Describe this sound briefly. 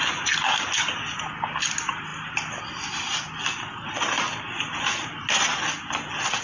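Soft shaved ice being bitten and chewed in big mouthfuls close to the microphone: a dense, uneven run of sharp crunches.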